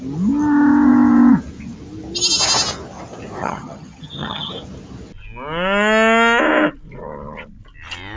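Cattle mooing: two long calls, the first starting about half a second in and lasting about a second, the second rising in pitch and then held for about a second and a half. A few short high-pitched sounds come between the calls.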